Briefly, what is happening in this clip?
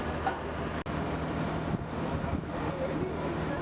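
Steady engine drone with a low hum and several steady tones above it.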